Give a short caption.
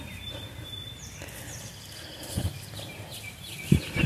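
Near-quiet garden ambience with a few soft thumps from hands working the soil, and faint distant bird calls: two short high whistles and some light chirping.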